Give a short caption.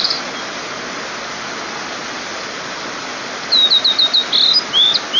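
Male blue-and-white flycatcher singing.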